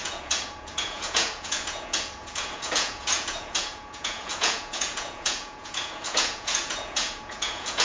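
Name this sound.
loom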